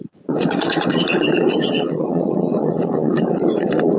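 Screwdriver scraping and prying at a corroded radio circuit board, with many small clicks and scratches. It starts suddenly about half a second in, over a steady background hiss.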